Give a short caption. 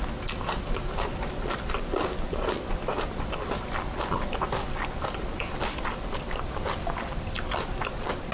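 Close-miked chewing of japchae, soft glass noodles with stir-fried vegetables, a steady run of wet mouth sounds with many small clicks and smacks.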